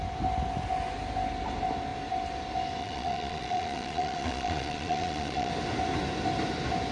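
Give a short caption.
Japanese level-crossing warning bell ringing in a steady rapid beat as a two-car Kotoden 1200-series electric train rumbles over the crossing.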